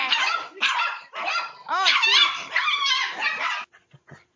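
Chihuahua barking rapidly and aggressively in a string of high-pitched barks, guarding the person beside it against a reaching hand. The barking stops about three and a half seconds in, leaving a few faint clicks.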